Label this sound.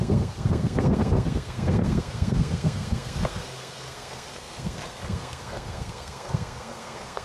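wind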